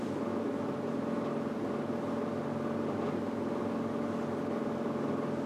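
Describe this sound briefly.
Steady mechanical room hum with several steady tones.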